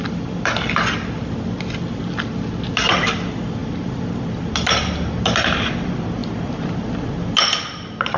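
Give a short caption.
Metal table knife clinking and scraping against a ceramic bowl and scraping across crisp toast while spreading mashed avocado, in a dozen or so short, sharp strokes. A steady low hum runs underneath.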